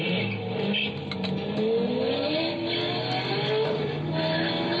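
Two Chevrolet Corvettes' V8 engines revving hard as they launch from a standstill. Their pitch climbs in steps as they shift up through the gears. There is a brief sharp sound about a second in.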